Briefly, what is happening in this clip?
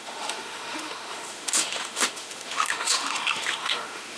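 Close-up chewing and biting of crispy fried chicken wings, with many short sharp clicks and wet mouth sounds throughout.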